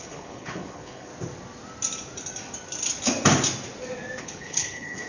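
Metal clinks and knocks from a chrome wire shelving rack's poles and wire shelves being handled during assembly, with the loudest knock about three and a half seconds in.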